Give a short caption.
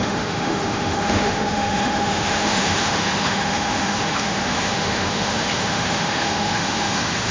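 Arc welding on a steel hydraulic tank, a steady crackling and sizzling over a low electrical hum.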